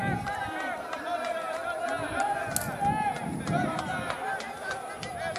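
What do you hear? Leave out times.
Many overlapping voices of players shouting and calling across the ball field, with no single clear speaker.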